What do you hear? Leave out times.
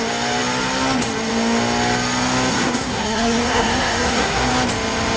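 Caterham Seven's Cosworth 2.4-litre four-cylinder engine at racing pace, heard from the open cockpit.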